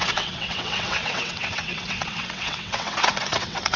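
Bare hands groping in shallow water among bamboo sticks, making small irregular splashes and rustles while feeling for fish.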